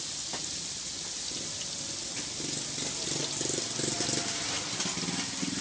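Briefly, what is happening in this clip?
Battered strips deep-frying in a large pan of hot oil, a steady hiss of bubbling oil.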